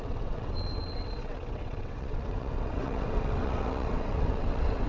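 On-board motorcycle riding sound: steady wind rumble on the microphone over the BMW G310GS's single-cylinder engine running at low speed. A short faint high beep sounds about a second in.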